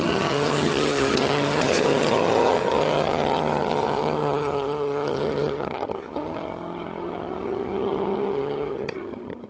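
Car engine accelerating hard: its pitch climbs, holds high, dips briefly about six seconds in, climbs again, then fades away near the end.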